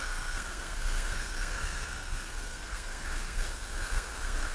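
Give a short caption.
Steady wind rumble and hiss on an action camera's microphone, with no distinct events.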